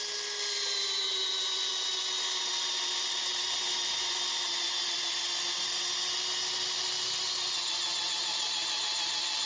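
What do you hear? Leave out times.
Cordless Kingblue 13 mm drill boring a spiral wood auger bit into a log, its motor running without a break under heavy load.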